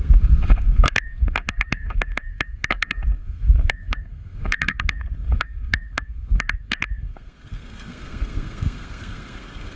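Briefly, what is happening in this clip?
Mountain bike and its handlebar-mounted camera rattling and clattering as the bike bounces over a rutted, muddy dirt track, with wind rumbling on the microphone and a high squeak coming and going.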